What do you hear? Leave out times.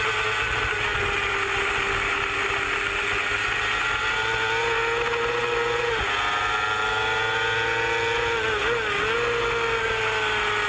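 Racing superbike engine at high revs, heard close from an onboard camera with wind rush. The note climbs and drops sharply at several gear changes.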